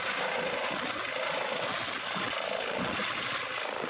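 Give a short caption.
Eurocopter EC135 P2+ helicopter hovering low and turning in place. Its twin turbine engines whine steadily over the noise of the main rotor and the shrouded Fenestron tail rotor.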